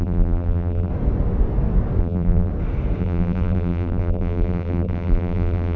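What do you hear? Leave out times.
Sci-fi starship ambience of a Venator-class Star Destroyer in hyperspace: a steady deep rumble of engines and hull.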